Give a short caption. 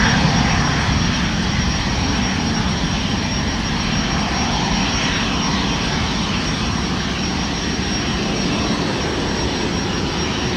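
Boeing 737 MAX 8-200's CFM LEAP-1B turbofan engines at takeoff thrust, a continuous jet roar.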